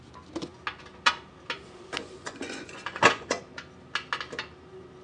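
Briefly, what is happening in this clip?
Scattered small metal clinks and plastic taps from screws and hand tools being handled around a mower engine's plastic blower housing as it is seated.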